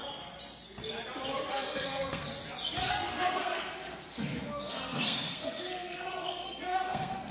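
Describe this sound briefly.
Basketball being dribbled on an indoor court, many short bounces and thuds, mixed with voices of players and spectators, all echoing in the gym.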